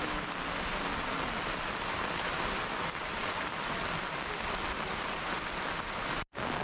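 Steady heavy rain falling, a dense even hiss, breaking off for a split second near the end.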